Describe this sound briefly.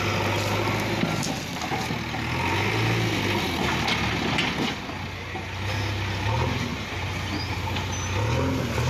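Backhoe loader's diesel engine running steadily while its bucket knocks down a brick wall, with repeated crashes and clatter of breaking brickwork throughout.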